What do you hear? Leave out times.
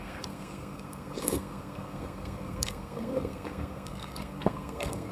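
A person slurping and chewing a mouthful of noodles in broth.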